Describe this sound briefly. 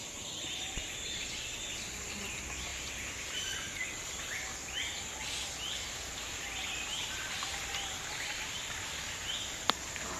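Outdoor forest ambience.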